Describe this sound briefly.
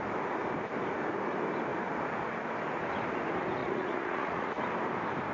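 Jet airliner landing, heard from afar as a steady, even rush of engine noise.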